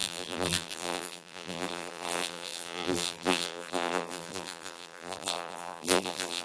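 Footsteps in sneakers crunching and scuffing over loose gravel and small rocks on a steep trail, an uneven run of crackling, rattling steps.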